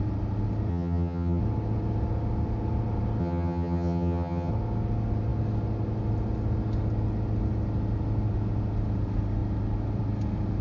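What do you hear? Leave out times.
A car driving on a snow-covered road, heard from inside the cabin: a steady low engine hum with tyre and road noise.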